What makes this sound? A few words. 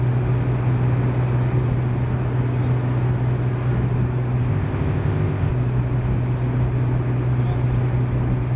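engine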